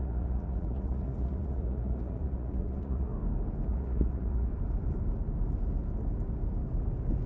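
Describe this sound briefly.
Steady low rumble of wind buffeting the microphone, with open outdoor waterside ambience.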